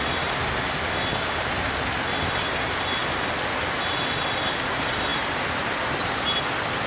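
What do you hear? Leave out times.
Heavy rain falling steadily, an even hiss of rain on the road, with traffic passing through the wet street.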